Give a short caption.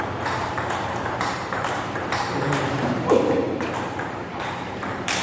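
Table tennis rally: the ball clicking back and forth off the bats and the table in a steady run of hits.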